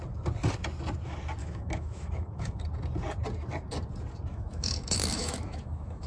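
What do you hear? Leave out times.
Hands working long plastic mounting pins through a transmission cooler and radiator: scattered light clicks and rubbing.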